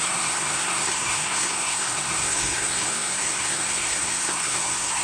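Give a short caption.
Water running steadily from a sink tap into the basin.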